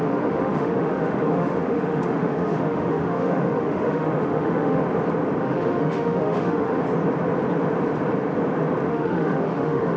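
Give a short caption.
Steady cabin noise of an Airbus A320-232 in flight, heard inside the cabin by the wing: the hum of its IAE V2500 turbofan engines mixed with the rush of air past the fuselage.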